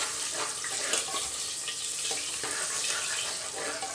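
Sliced garlic sizzling in hot mustard oil in a pressure cooker, being fried until golden-red. A steel ladle stirs it and scrapes the pot now and then.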